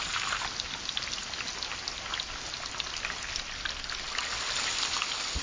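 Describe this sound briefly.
Food frying in hot oil.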